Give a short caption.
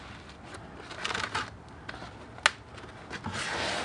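Hands scooping and pressing loose potting soil into a small plastic pot: soft rustling, crumbly scrapes in several bursts.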